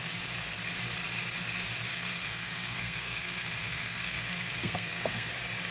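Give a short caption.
Strips of raw steak sizzling in a hot skillet as more pieces are laid in: a steady frying hiss.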